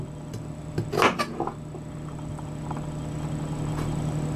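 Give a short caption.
Kitchen knife cutting eggplant and green bell pepper on a cutting board.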